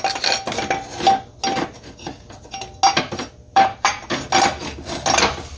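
Cast metal transmission mount bracket clinking and clanking against its studs and the transmission as it is set down and worked into place by hand. The knocks are irregular and short, several with a brief metallic ring.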